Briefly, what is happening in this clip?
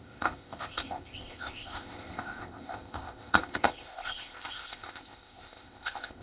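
Scattered light clicks, clinks and knocks of the plastic and metal parts of a RedMax GZ360 chainsaw and of hand tools being handled on a workbench during its teardown, with a few louder clusters of knocks.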